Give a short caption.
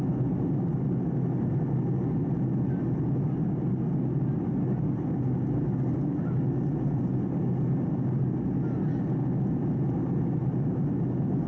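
Steady cabin noise of a Fokker 70 in cruise, heard right beside its rear-mounted Rolls-Royce Tay turbofan: a constant low drone of engine and airflow.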